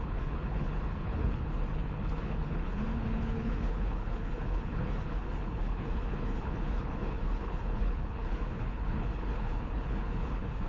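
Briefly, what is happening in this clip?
Car driving at freeway speed: steady road and tyre noise with a low rumble.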